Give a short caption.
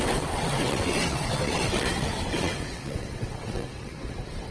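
Freight container wagons passing close at speed: a dense rolling rush with a fast, repeating clickety-clack of wheels over rail joints.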